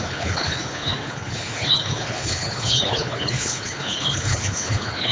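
Small birds chirping now and then in short high notes, over a low steady background rumble.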